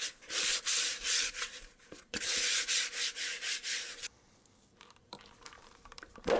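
A hand rubbing around the inside of a plastic mixing bowl in repeated strokes for about four seconds, coating it so the dough won't stick. Near the end there is one sharp knock as the dough is tipped out of the food processor bowl into it.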